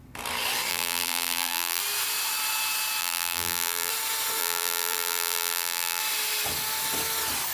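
Corded electric drill starting about half a second in, rising in pitch as it spins up, then running steadily while it bores a pilot hole through the bus's riveted metal side panel. It winds down near the end, the pitch falling as it stops.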